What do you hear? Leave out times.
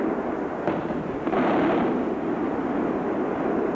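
Aerial firework shells bursting one after another.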